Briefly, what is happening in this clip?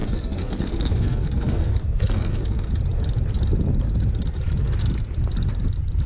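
Wind rumbling over a GoPro's microphone and knobby mountain-bike tyres rolling on a dirt trail, with the bike rattling and clicking over bumps.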